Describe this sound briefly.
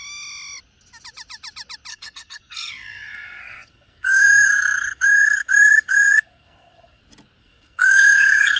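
Black-throated laughingthrush calling.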